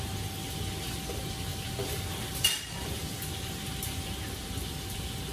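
Steady roar of a commercial kitchen's wok range and extraction hood with a constant hum, broken by two sharp metal clanks of utensils on pans, one about two and a half seconds in and one near the end.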